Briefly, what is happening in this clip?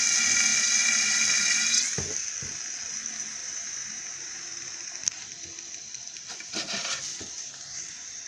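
Liquid nitrogen poured from a flask into a tray around a plastic miniature, hissing and bubbling as it boils on contact.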